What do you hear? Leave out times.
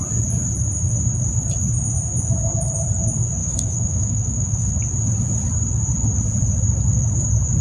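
Crickets trilling in a steady high-pitched night chorus, with a low hum underneath.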